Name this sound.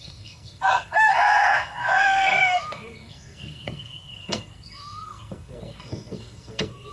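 rooster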